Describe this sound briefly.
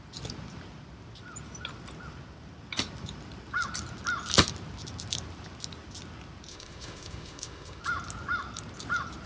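Crows cawing in short runs of two or three calls, several times over.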